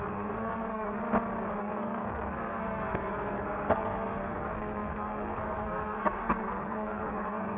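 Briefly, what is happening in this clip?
DJI Phantom quadcopter's electric motors and propellers whirring steadily, heard from the camera mounted on the drone, the pitch wavering up and down as it manoeuvres.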